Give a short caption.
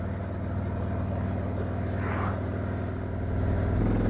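Harley-Davidson Street Glide's V-twin engine cruising steadily.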